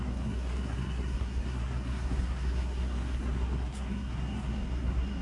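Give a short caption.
An engine running steadily at an even idle, a constant low hum.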